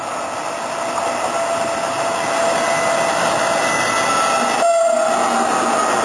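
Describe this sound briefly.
A Trenitalia regional passenger train approaching and rolling past along the platform.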